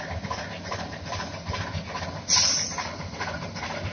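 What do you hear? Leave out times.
Alco S3 switcher locomotive's six-cylinder diesel engine running with a steady low rumble as it rolls slowly past, with irregular clicking from the wheels on the track.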